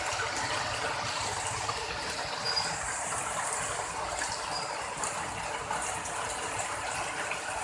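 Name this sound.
rain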